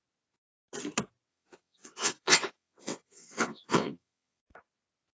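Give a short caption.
About a dozen short, irregular clicks, knocks and scrapes with silence between them.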